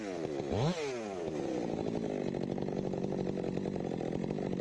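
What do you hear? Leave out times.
Stihl MS 462 chainsaw, fitted with a Westcoast Saw Bark Box dual-port muffler, running at high revs while sawing through a log. Its engine pitch repeatedly drops and climbs back as it cuts.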